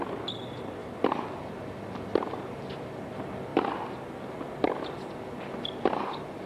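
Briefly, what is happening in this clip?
Tennis rally.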